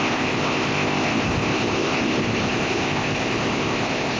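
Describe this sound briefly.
Shallow mountain river rushing over boulders and stones in small rapids: a steady rush of water.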